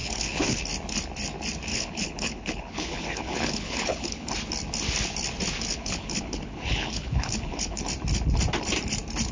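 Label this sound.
milk frother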